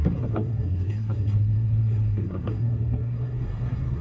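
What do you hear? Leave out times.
Interior noise of a moving city bus: a steady low engine and road drone, with frequent short rattles and knocks.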